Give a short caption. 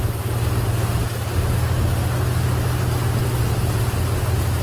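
Abra water taxi's inboard diesel engine running with a steady low drone over a constant hiss.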